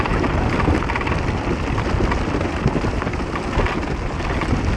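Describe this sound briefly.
Continuous noise of riding a bicycle: tyres rumbling and crackling over the road surface, with wind buffeting the microphone.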